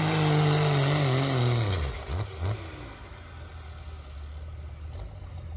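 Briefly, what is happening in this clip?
Turbocharged diesel pickup in the 2.6 Pro Street class pulling the sled at full throttle.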